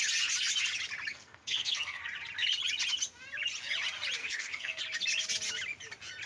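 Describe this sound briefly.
A flock of budgerigars chattering: a dense, continuous mix of high chirps and warbles.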